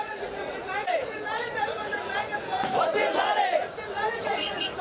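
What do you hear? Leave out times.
A crowd of people talking and calling out over one another, several raised voices at once.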